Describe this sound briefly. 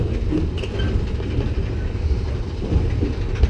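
Big Thunder Mountain Railroad mine-train roller coaster rolling along its track with a steady low rumble.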